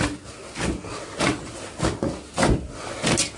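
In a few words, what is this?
knocking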